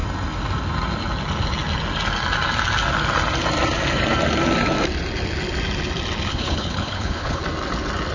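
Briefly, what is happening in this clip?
16mm-scale model tractor locomotive running along a 32mm-gauge garden railway, a steady low mechanical hum.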